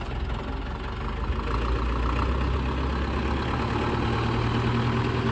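Hindustan HW50 tractor's diesel engine idling with a steady low rumble that grows somewhat louder about one and a half seconds in.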